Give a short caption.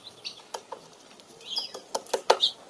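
Small songbirds at a seed feeder giving many short, faint chirps, with scattered light clicks and taps mixed in.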